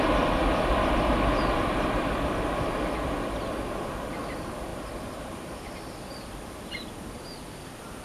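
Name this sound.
jet airliner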